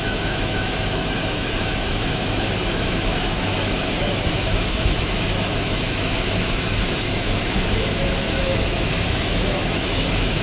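Three small DC gear motors of an electric pole-climbing robot running together with a steady, even whir as the robot is driven along the pole by remote control.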